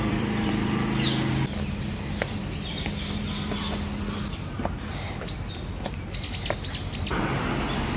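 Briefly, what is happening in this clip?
Small birds chirping repeatedly over a steady low engine hum and traffic noise.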